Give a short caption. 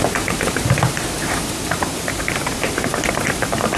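Typing on the fabric-covered keys of an Apple Smart Keyboard Folio for iPad Pro: quiet, irregular soft key clicks.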